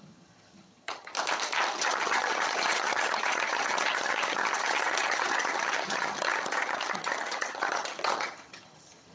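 A roomful of people applauding: the clapping starts about half a second in, holds steady for about seven seconds, and stops, with one last loud clap just before it ends.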